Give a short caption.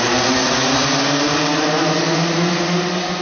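A pack of Rotax Junior racing karts with single-cylinder 125 cc two-stroke engines goes past at race speed.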